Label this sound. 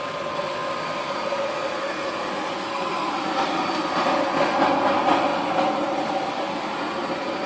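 dust collector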